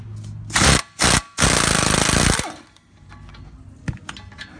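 Impact wrench hammering on the bottom brake caliper bolt: two short bursts, then a run of about a second, breaking the bolt loose.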